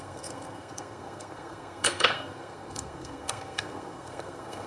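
Small clicks and scrapes of a screwdriver turning the brass terminal screw of a plastic two-way switch to clamp a wire, with a louder clack about two seconds in.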